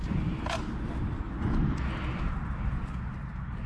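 Wind rumbling on the microphone in an open field, with a single sharp click about two-thirds of a second in.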